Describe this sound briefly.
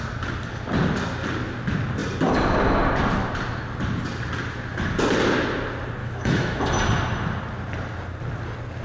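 Squash ball struck with a racket and hitting the court walls, each hit echoing in the enclosed court.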